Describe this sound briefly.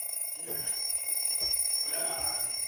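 An alarm clock ringing without a break, a steady high-pitched ring, with a few short knocks along the way.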